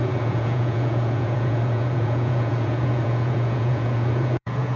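Steady low hum with even hiss, the background noise of a small workshop, broken by a split-second dropout near the end.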